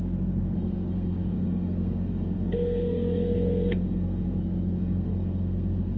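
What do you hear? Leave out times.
Telephone ringback tone from a smartphone on speaker.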